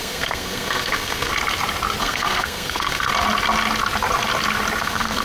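Hydrogen peroxide trickling from a plastic cup into the narrow neck of a plastic bottle, with a steady splashing patter of many small ticks that fades out near the end.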